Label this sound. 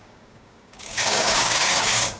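knitting machine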